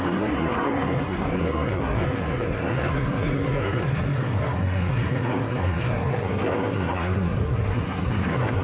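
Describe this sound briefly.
Air Mauritius twin-engine Airbus widebody jetliner climbing out on departure.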